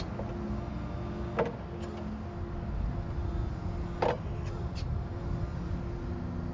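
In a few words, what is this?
forklift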